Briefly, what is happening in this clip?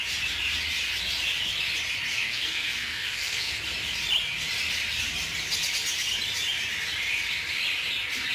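A flock of budgerigars chattering and chirping continuously.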